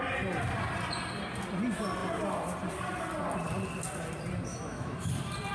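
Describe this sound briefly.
Indoor basketball game in a gym: a basketball bouncing on the hardwood court amid the talk and calls of players and spectators, all echoing in the large hall.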